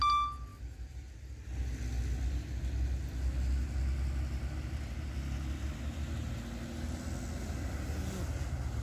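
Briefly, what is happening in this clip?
Low, steady diesel rumble of a small crawler bulldozer and dump truck working, pushing and unloading dirt.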